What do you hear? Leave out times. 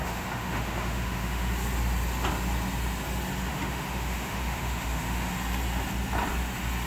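Diesel engines of hydraulic crawler excavators running steadily as the machines work in deep mud, with a few short knocks and squeals from the working machines.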